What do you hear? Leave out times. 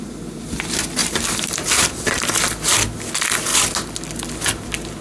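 Thick pink slime being squeezed and pulled apart by hand, giving a run of sharp crackles and pops.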